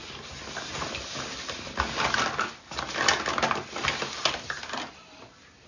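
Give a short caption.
Craft supplies being handled on a desk.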